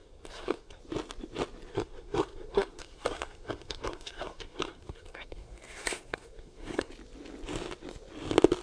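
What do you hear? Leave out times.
Soft, powdery ice coated in matcha powder being bitten and chewed: a dense run of small crunches, with a few louder bites.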